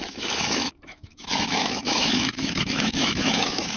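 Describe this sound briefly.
Steel hand concrete edger dragged along the top of a freshly poured concrete foundation wall, scraping through the wet concrete in three strokes.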